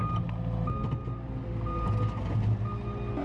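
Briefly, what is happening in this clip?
Caterpillar 289D compact track loader's diesel engine running steadily.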